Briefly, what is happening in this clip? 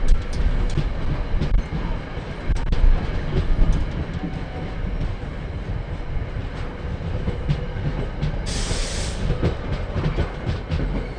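NJ Transit passenger coaches of an electric-hauled train rolling past on the rails as it pulls out, a steady low rumble that slowly fades as the cars move away.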